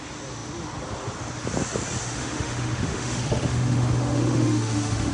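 A motor vehicle driving past: a steady engine hum grows louder, then drops in pitch and level near the end as it goes by.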